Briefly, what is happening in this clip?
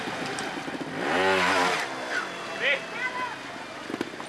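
Two-stroke Gas Gas trials motorcycle blipping its throttle in several short revs as it clambers over rocks, over a steady murmur of spectators' voices.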